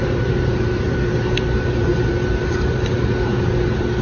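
Steady low hum of a large store's indoor ventilation, with two faint steady tones over it and one brief click about one and a half seconds in.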